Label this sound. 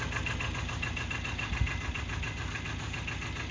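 diesel engine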